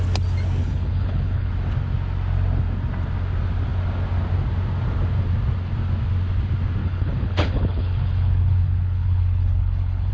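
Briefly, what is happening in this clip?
Refrigerated trailer's reefer unit running steadily, a loud low hum.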